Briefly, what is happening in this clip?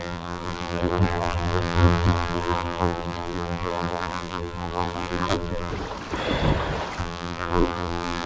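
Wind buffeting the microphone over open-sea water splashing around a kayak: a rumbling, irregular wash that swells and falls, with occasional sharp splashes.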